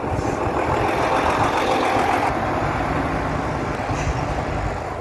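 Diesel single-deck bus engine and tyres as the bus drives past close by, growing loudest about two seconds in and then easing off, with another bus's engine running underneath.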